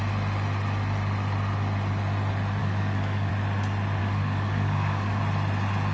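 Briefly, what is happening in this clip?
Hot-air rework gun blowing onto a laptop motherboard to reflow components back into place: a steady fan-motor hum with rushing air.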